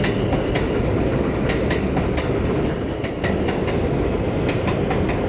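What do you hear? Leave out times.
R142 subway train departing the station, its cars rolling past with a steady rumble and steel wheels clicking over the rail joints.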